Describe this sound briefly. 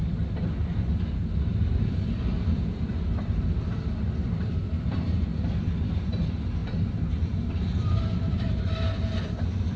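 Covered hopper cars of a freight train rolling past at low speed: a steady low rumble of steel wheels on the rails.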